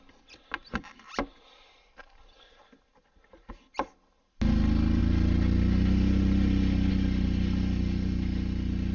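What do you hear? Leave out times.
A few sharp knocks and clicks.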